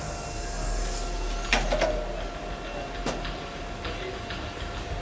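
Printing sleeves being handled on a manroland Goss VARIOMAN press during a sleeve change: two sharp metallic knocks, one a little under two seconds in with a short ring and one about a second and a half later. Underneath is a steady low machine hum with a faint constant tone.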